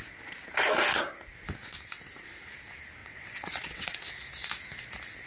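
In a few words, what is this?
plastic packaging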